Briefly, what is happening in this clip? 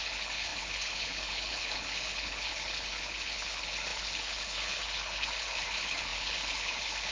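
Masala-marinated chicken pieces frying in hot oil on a pan, a steady sizzle throughout.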